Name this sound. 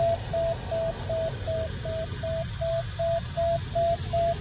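variometer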